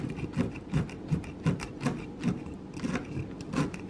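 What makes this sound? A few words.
knife cutting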